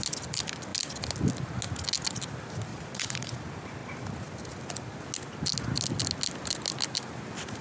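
Antler pressure flaker working the edge of an agatized coral Clovis point: small flakes snap off with sharp, high clicks that come in irregular bursts, a dozen or more in all.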